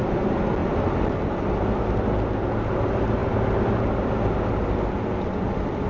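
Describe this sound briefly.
Steady engine and road noise of a vehicle driving, recorded from its dashcam.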